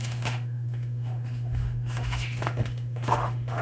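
Pages of a hardcover picture book being turned by hand: a few short papery rustles and flicks, the clearest in the second half. A steady low hum runs underneath.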